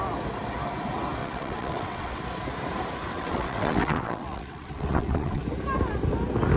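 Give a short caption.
Motorcycle engine running while riding along a road, mixed with a steady rush of wind on the microphone.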